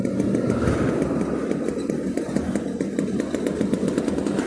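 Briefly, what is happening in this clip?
Motorcycle running steadily at road speed in traffic, its engine mixed with wind and road rumble on the rider's microphone.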